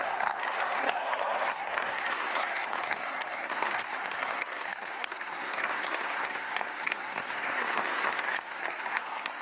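Large audience applauding in a standing ovation, many hands clapping steadily.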